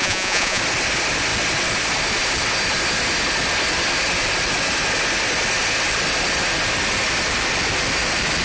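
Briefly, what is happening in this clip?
Helicopter turbine engine and rotor running steadily, heard loud from inside the cabin: a dense, even noise with a thin high turbine whine over it.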